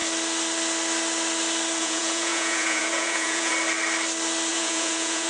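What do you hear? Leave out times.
Belt sander running steadily with a constant motor hum while a stainless steel knife blank is ground against the sanding belt to shape its profile.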